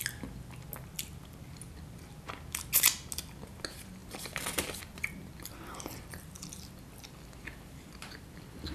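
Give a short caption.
Close-miked mouth sounds of a person biting and chewing food.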